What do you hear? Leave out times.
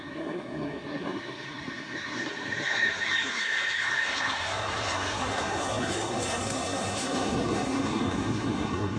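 Boeing 757-200 jet engines (Rolls-Royce RB211s) at takeoff power as the airliner rolls, lifts off and climbs past. A high whine drops slightly in pitch as it passes.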